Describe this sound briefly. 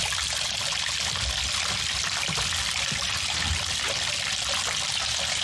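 Water from a leaking roof trickling and dripping steadily.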